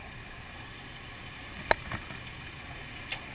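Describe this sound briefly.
Steady low rumble of a car driving slowly, heard from inside the cabin: engine and road noise.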